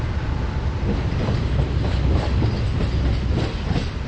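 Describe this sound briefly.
Double-stack intermodal container train rolling past, its well cars making a steady heavy rumble with irregular clacking of wheels over the rail joints.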